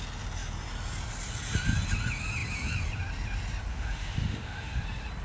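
Small electric motor and gears of a 1:18 scale RC crawler whining, the pitch wavering up and down with the throttle, over a low rumble with two thumps, about one and a half and four seconds in.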